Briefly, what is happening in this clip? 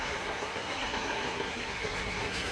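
Freight train of container wagons rolling past at speed.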